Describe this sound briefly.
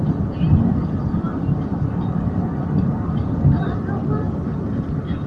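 A steady low rumble, with faint voices in the background.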